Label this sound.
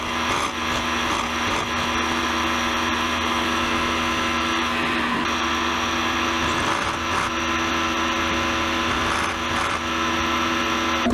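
milling machine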